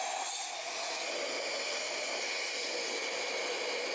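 Compressed air hissing steadily and loudly from an air nozzle blown into a cylinder head's exhaust port, with a faint tone that sinks slightly in pitch. It is a leak test of the exhaust valve seal, done with water standing in the combustion chamber to show any air that gets past the valve.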